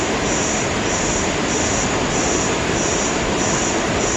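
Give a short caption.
Steady rushing of a muddy river flowing past, a constant even noise without breaks.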